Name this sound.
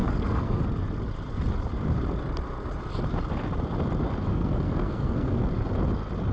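motorcycle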